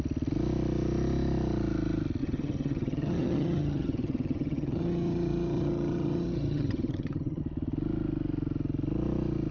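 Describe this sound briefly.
Dirt bike engine being ridden hard.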